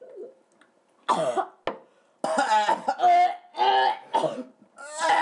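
Two people gagging, coughing and retching in disgust at the taste of a vomit-flavoured jelly bean, in a string of loud short bursts with a longer one near the end.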